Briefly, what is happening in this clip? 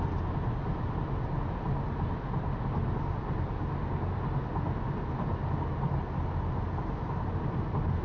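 Steady road noise from a 2023 Tesla Model Y's tyres on a wet highway: a continuous low rumble with a hiss over it. The car is electric, so no engine is heard.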